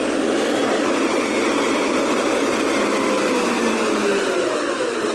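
Garbage truck's diesel engine running steadily behind the gate, a constant rushing hum, with a faint tone sliding slowly down in pitch through the middle.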